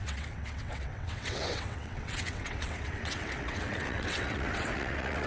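Footsteps on a grass lawn with a steady low rumble of wind on the microphone; near the end a broad rushing noise swells up.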